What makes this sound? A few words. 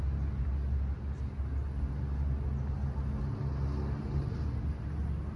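traffic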